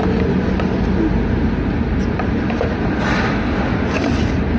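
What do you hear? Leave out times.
A knife cutting through soft homemade jelly and tapping the plate beneath, a few sharp clicks.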